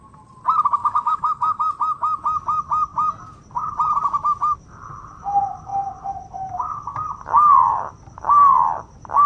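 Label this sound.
zebra dove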